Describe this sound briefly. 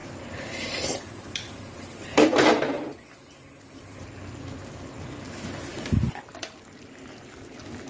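A pot of soup boiling on a gas stove, bubbling steadily, with a few short clinks and knocks of a metal ladle against the stainless steel pot.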